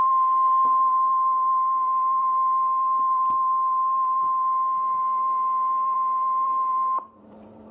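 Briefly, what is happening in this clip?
NOAA Weather Radio Emergency Alert System tornado-warning alert: two short buzzy bursts of SAME header data.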